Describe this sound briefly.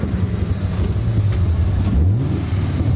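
Chevrolet Camaro SS convertible's 6.2-litre V8 running at low revs as the car rolls forward.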